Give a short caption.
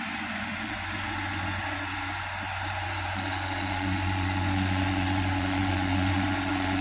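Sonalika DI-50 RX tractor's diesel engine running steadily while pulling a rotary tiller through the soil.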